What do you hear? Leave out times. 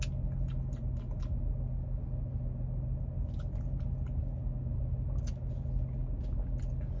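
Steady low hum, with scattered small clicks and handling sounds as a milkshake is sipped through a straw.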